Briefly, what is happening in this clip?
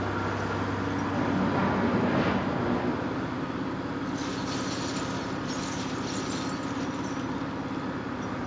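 Scrapyard crane engine running steadily while its electromagnet handles steel scrap.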